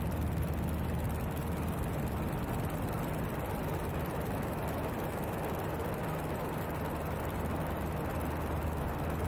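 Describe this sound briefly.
Aeronca Champ's engine and propeller running steadily in flight, a constant low drone under a broad rush of wind over the outside-mounted camera.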